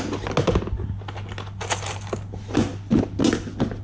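Irregular clicks, knocks and rattles of plastic small-parts organiser boxes being handled and rummaged through, with the sharpest knocks at the start and near the end.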